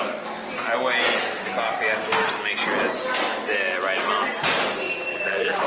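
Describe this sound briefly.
Ditting burr coffee grinder grinding a dose of coffee beans.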